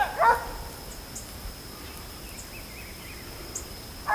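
Hunting dogs barking at a distance: two short barks right at the start and another near the end. A steady high insect drone runs underneath.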